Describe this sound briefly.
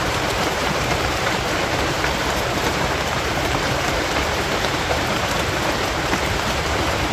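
Steady rain falling, with many small scattered drop impacts through an even hiss; no thunder.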